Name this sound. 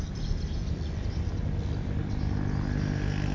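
vehicle engine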